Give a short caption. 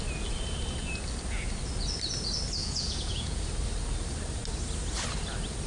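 Small birds chirping in short runs of quick notes several times over a low, steady outdoor background noise.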